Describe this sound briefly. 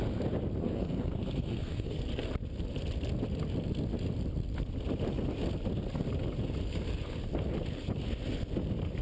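Wind buffeting the action camera's microphone while a mountain bike rolls fast down a gravel trail, with tyre noise on loose gravel and a few brief knocks and rattles from the bike over bumps.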